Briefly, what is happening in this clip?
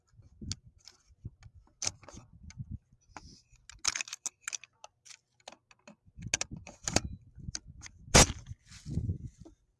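Handling noise on a thermal rifle scope's built-in microphone: irregular sharp clicks and rustling.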